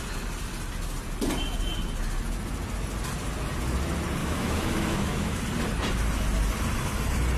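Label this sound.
utensils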